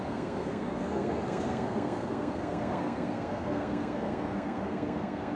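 Docklands Light Railway train running past along a station platform: a steady hum over the rumble of wheels on rail.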